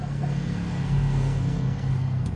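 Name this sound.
vehicle engine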